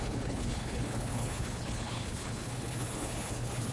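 Room tone in a pause between words: a steady low hum with faint even background noise.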